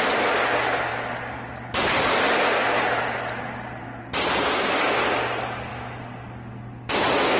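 Semi-automatic pistol fired four times, slow single shots about two to three seconds apart, each crack followed by a long echo in a concrete indoor range lane.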